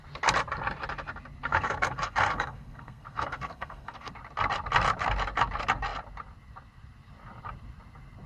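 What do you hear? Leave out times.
Two pomsky puppies scuffling and pawing against wooden fence slats.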